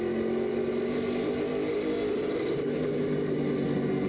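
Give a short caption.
Race truck engine running hard at racing speed, its pitch dropping and climbing again as it slows for the turns and accelerates back out.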